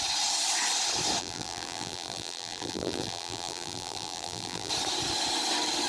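Pt47 2-8-2 steam locomotive pulling away in the distance with its train, its working sound faint under wind buffeting the phone's microphone. There is a louder swell about two and a half seconds in.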